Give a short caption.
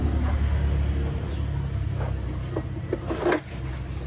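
Plastic tarpaulin being pulled and straightened over a bamboo-pole frame, with a few sharp snaps or knocks.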